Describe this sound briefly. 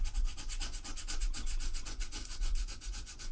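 Hand sanding of a resin model-kit part with a small piece of sandpaper: irregular rubbing, scratching strokes over a filled glue seam, smoothing it to blend the joint.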